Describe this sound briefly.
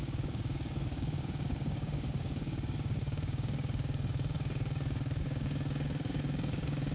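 Motorcycle engine running at a steady cruising speed.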